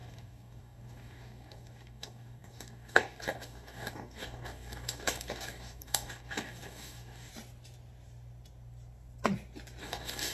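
Cardboard box of the Paqui One Chip Challenge being opened by hand: quiet scattered crinkling, tearing and small clicks of the card and its flap. A sharper snap comes about two and a half seconds in, and a few more clicks come near the end.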